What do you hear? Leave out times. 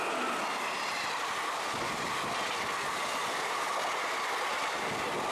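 Indian Railways electric locomotive in WAP-5 livery sounding its horn in two long multi-tone blasts.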